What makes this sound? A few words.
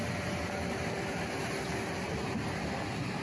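bird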